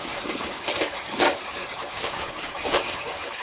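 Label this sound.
gift wrapping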